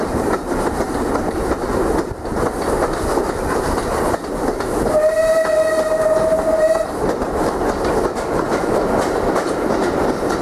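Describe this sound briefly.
Train running along the line, a steady rumble with wheels clicking over the rail joints.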